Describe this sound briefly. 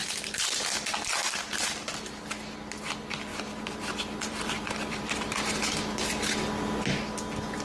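Trading-card pack wrapper crinkling and cards rustling and clicking as they are handled and flipped through by hand, in scattered bouts, over a faint steady hum.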